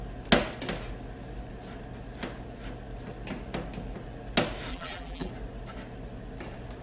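Metal fork mashing soft boiled guagüí in a china bowl: irregular clinks and taps of the tines against the bowl, with soft scraping between them.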